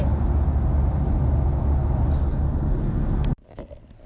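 Road noise inside a car cabin at highway speed: a loud, steady low rumble that cuts off abruptly about three and a half seconds in.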